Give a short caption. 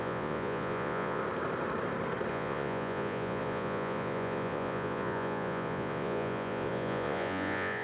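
Peugeot Jet C-Tech 50cc two-stroke scooter idling in street traffic.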